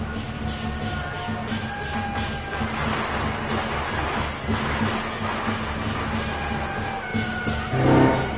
大仁街, Tamsui District, New Taipei City - Traditional festival
Traditional festival parade, Firecrackers, Fireworks sound
Zoom H2n MS+XY
Tamsui District, New Taipei City, Taiwan, 22 May 2015